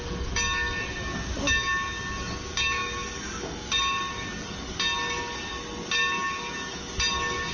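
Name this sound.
train bell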